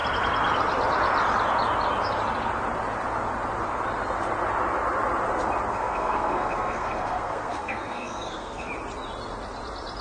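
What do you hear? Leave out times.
Songbird singing short, falling, trilled phrases over a steady background hiss.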